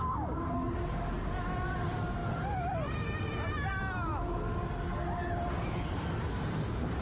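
Fairground spinning ride running at speed, heard from a rider's car: a loud steady rumble, with riders' high screams and whoops rising and falling over it.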